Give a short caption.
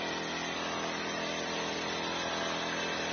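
Small engine of a motorised crop sprayer running steadily as it sprays a pigeon pea crop, growing gradually louder.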